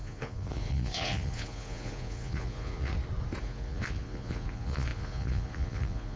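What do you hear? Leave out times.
Footsteps of a person walking across a tarmac road, a series of short scuffing steps over a low rumble.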